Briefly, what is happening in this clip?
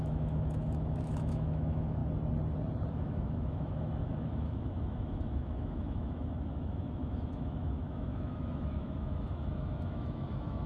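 Mercedes-Benz Tourismo coach heard from inside the cabin while driving: a steady engine and road rumble, with faint high whines that slide down in pitch several times from the retarder braking the coach.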